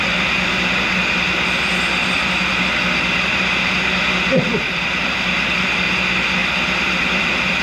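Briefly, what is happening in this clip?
Tool and cutter grinder running its diamond wheel together with a dust-collection vacuum: a steady hum under an even hiss.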